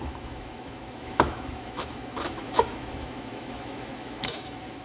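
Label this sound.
plastic scraping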